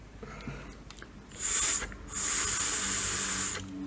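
Two primer puffs drawn through a Fogger V4 rebuildable atomizer: air hissing through its airflow holes with a thin high whistle. A short draw comes about halfway through, then a longer one of about a second and a half, pulling juice into the cotton wicks around the coils.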